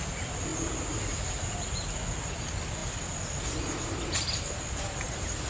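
Steady high-pitched drone of insects, with a low rumble underneath and a single sharp click a little after three and a half seconds in.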